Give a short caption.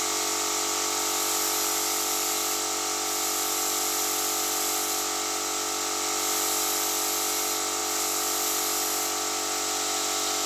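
Paint spray gun in use: a steady machine hum from the air supply, with a continuous hiss of air and paint spraying.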